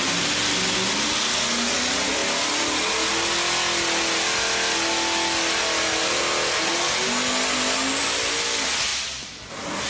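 ProCharger F1X-supercharged LSX V8 on an engine dyno making a wide-open-throttle power pull at about 30 pounds of boost. The revs climb steadily from about 1,200 rpm to high rpm, then fall back, and the engine drops to idle about nine seconds in.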